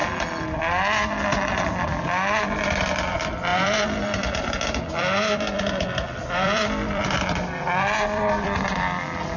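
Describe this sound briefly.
Mercedes-AMG A45's turbocharged four-cylinder engine revved repeatedly while standing, about eight blips each rising and falling in pitch, with crackling pops from the exhaust between them.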